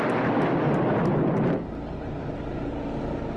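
Four military jets flying over in formation: a loud, steady jet roar that cuts off suddenly about one and a half seconds in, leaving a quieter low rumble.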